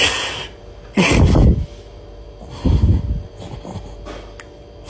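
A man clearing his nose and throat at a sink: four loud, rough snorting and hawking bursts, each about half a second long, spread across a few seconds.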